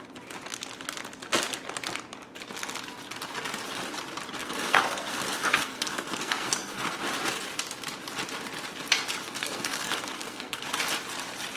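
A plastic bag of frozen broccoli crinkling as it is opened and handled, with the frozen florets rattling as they are poured out into the cooking pot.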